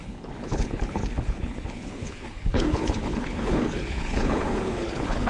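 Mountain bike riding down a rough dirt trail: tyres rolling over the ground and the bike rattling, with wind on the microphone. It turns louder and rougher about two and a half seconds in.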